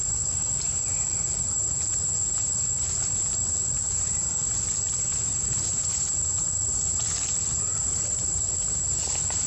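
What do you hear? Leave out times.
A steady insect chorus of crickets or cicadas, one unbroken high-pitched whine, over a low rumble.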